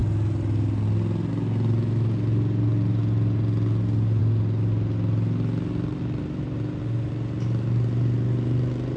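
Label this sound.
vehicle engine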